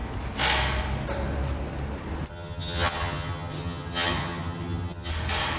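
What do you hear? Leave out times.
Sharp metallic clinks and knocks from hands handling parts of a bare 1.6 HDi diesel engine that is not running.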